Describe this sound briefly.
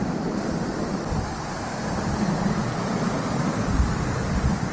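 Mountain stream rushing steadily over rocks and small rapids, a constant even wash of water.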